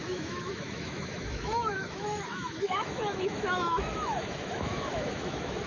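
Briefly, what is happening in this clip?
Shallow rocky brook running over stones.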